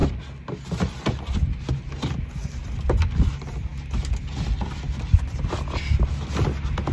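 A stiff paper shopping bag and a corrugated cardboard box being handled: scattered rustles, crinkles and light knocks at irregular moments, over a low steady rumble.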